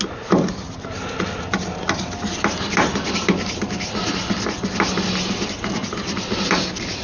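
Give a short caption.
A screwdriver turning the centre screw into a Honda recoil starter's plastic rotor: scattered light clicks and scrapes, with a few sharper ticks, over a faint steady hum.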